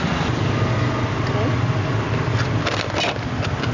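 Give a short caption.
Busy street ambience: motor traffic running and people talking in the background.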